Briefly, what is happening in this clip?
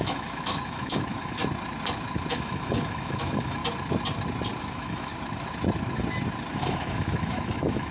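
Vishal combine harvester standing in the field with its engine running at idle.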